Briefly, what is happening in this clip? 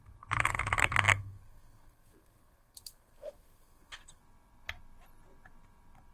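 Typing on a modded GK68x mechanical keyboard with C³ Banana Split switches that are lubed with Krytox 205g0 and filmed, Everglide Panda stabilizers that are clipped, band-aid modded and lubed, and 3mm acoustic foam dampening: the sound test of the build.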